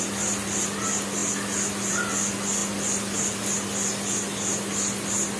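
A cricket chirping steadily in the background, high-pitched and evenly paced at about three chirps a second, over a low steady hum.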